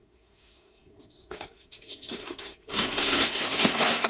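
Plastic packaging crinkling and rustling as it is handled, starting about three seconds in, after a few light clicks of items being moved on the table.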